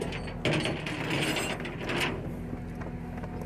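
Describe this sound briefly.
Goats being hauled out of a crowded car.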